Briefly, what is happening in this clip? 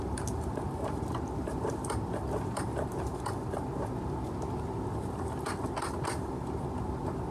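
Light clicks and taps from a hand handling a First Gear die-cast model garbage truck.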